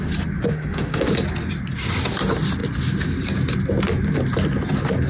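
Clear plastic cash envelopes and paper bills being handled in a binder: scattered light clicks and soft rustles.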